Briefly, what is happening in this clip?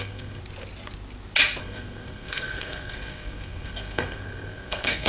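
Clear tape pulled from a plastic Scotch dispenser and torn off on its cutter.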